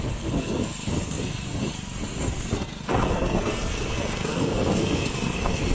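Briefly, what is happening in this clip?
Small engine of a self-propelled blade harrow (guntaka) running steadily under load as it works the soil between crop rows, with irregular knocks and rattles.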